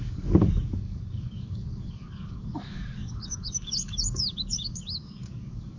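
A songbird sings a quick run of high chirping notes, rising and falling, about midway through, over a low steady rumble. A single thump sounds about half a second in.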